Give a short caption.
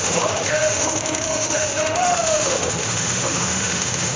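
Competition pulling tractor engines.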